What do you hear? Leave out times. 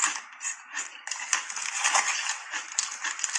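Close-up chewing of a mouthful of soft shaved ice.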